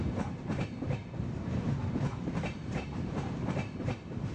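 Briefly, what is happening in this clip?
Coaches of an AC express train rolling past at speed, the wheels clattering over rail joints in a fast, irregular clickety-clack.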